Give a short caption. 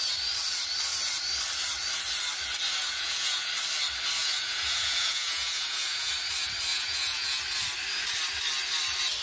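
Handheld angle grinder working a steel knife blade.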